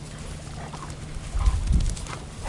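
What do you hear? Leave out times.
Pond water splashing and sloshing in a few bursts as a Labrador and its puppies swim and clamber in and out at the grassy edge, with occasional puppy whimpers.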